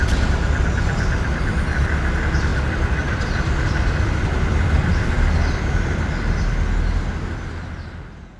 Nangang Park, Taipei - Frogs calling
Frogs calling, Rode NT4+Zoom H4n
南港區, 台北市 (Taipei City), 中華民國